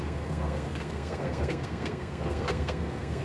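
MAN Schienenbus VT 28 railbus under way, heard from inside the driver's cab: a steady low drone from its diesel engine and running gear, with a few short clicks and rattles.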